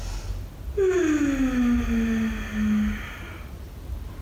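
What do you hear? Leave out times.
A woman's slow yoga breathing: a faint breath in.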